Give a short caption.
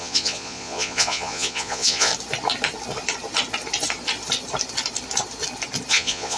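Thick tomato sauce boiling in a pot.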